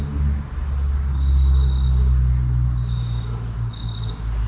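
Insects chirping in short, repeated high notes, with a brief fast trill about one and a half seconds in, over a steady low rumble.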